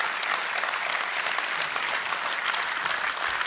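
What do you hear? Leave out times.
A crowd applauding, many hands clapping steadily together.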